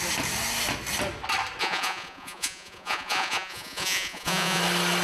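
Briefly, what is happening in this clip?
Metal clanks and knocks as a steel lifting beam is handled against a bomb body.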